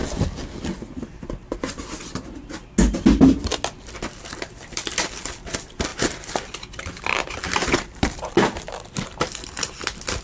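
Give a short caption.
Trading card boxes and foil packs being handled and opened by hand: a busy run of small clicks, rustling and wrapper crinkling.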